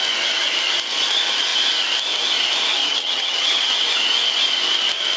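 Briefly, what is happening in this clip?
SRK cold pyro (indoor spark fountain) burning.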